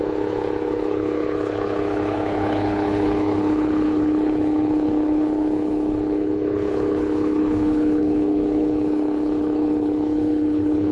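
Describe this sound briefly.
Big farm tractor engines running steadily under load while plowing, a constant droning hum.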